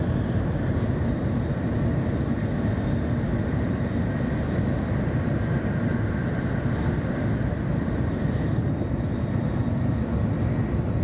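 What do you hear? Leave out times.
Cabin running noise of a 700 series Shinkansen travelling at speed: a steady low rumble of wheels on rail and rushing air, with a faint high whine over it.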